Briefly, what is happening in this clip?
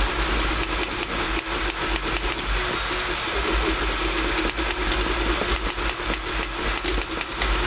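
RigidBot 3D printer running a print: a steady motor hum and hiss, overlaid with rapid, irregular clicking and rattling.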